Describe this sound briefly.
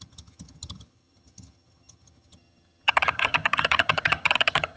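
Typing on three keyboards in turn. First an Elecom wireless membrane keyboard.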